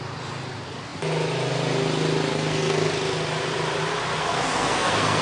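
Steady road traffic noise with a low engine hum, stepping up suddenly in loudness about a second in.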